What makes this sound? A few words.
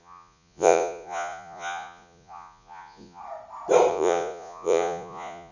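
dog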